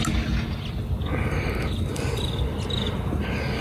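Fading ring of car sheet metal just struck by a .25-calibre air-rifle pellet, dying away within the first second. Then a quiet outdoor background with a few faint chirps.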